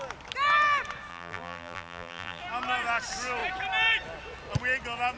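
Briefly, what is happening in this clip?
Footballers shouting and calling to one another across an open pitch during play, several voices overlapping.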